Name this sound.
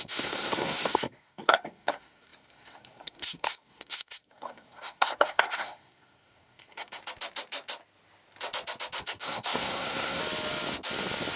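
drill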